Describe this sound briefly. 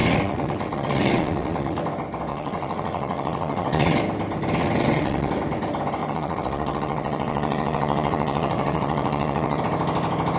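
Daelim Citi 100's small single-cylinder four-stroke engine running at a steady, rattly idle.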